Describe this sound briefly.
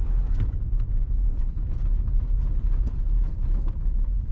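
Nissan Patrol's 5.6-litre petrol V8 and the drive heard from inside the cabin while driving.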